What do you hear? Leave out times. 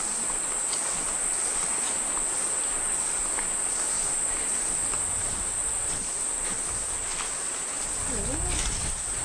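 A steady, loud, high-pitched insect chorus shrilling in rainforest, with scattered faint clicks.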